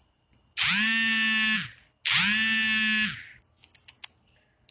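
Two loud buzzes from a small electric motor, each about a second long, spinning up to a steady hum and winding down, with a short gap between. A few faint clicks follow.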